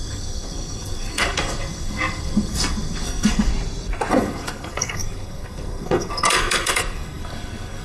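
Scattered sharp knocks and clicks of something being handled. The loudest knock comes about four seconds in, and a quick run of four or five clicks follows a couple of seconds later.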